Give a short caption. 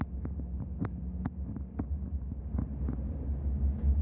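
Inside a Sheffield Supertram tram running along its track: a steady low rumble of the wheels on the rails with a constant hum.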